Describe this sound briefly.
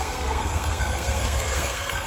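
Axial SCX10 III 1/10-scale RC crawler's electric motor whining, its pitch rising and falling with the throttle as it crawls the trail.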